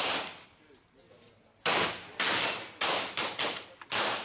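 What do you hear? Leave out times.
Several semi-automatic pistols firing along a shooting line: a dense, irregular string of overlapping gunshots, each with a short decaying tail.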